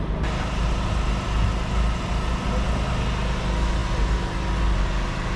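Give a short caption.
Steady engine-like hum with street background noise.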